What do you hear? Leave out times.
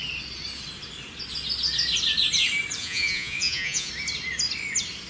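A chorus of birds chirping and calling without a break, many short calls overlapping.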